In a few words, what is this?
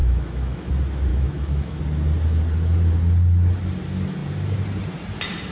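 glassware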